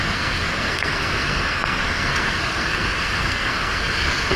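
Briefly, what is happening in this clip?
Steady rush of whitewater rapids close around a kayak.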